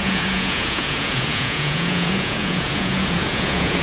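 Traffic in heavy rain on a wet street: a steady hiss of rain and tyres on wet road, under a vehicle engine's hum that rises and falls in pitch.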